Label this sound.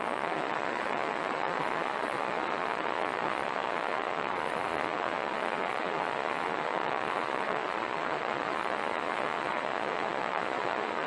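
river rapids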